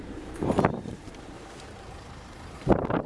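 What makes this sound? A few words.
car door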